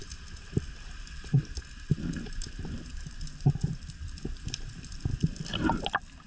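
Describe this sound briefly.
Underwater sound picked up by a spearfisher's camera as he swims: irregular muffled thumps and knocks from his movement and handling of the gun.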